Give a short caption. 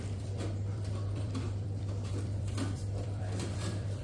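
Light metallic scrapes and small clicks as the sheet-metal front cover inside a Chaffoteaux Britony combi boiler is worked loose and lifted off, over a steady low hum.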